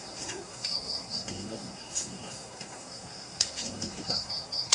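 Insects chirping: a steady high buzz with two runs of three quick chirps, about half a second in and again near the end. Low voices and a couple of sharp clicks come through underneath.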